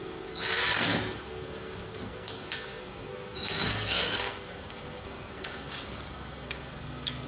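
Cordless impact driver running in two short bursts, about three seconds apart, driving in the screws that hold a door latch in the door's edge. A few light clicks fall between and after the bursts.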